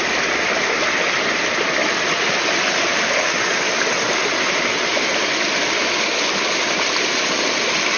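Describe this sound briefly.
Small rocky stream rushing and splashing as it cascades between boulders, a steady, even sound of running water.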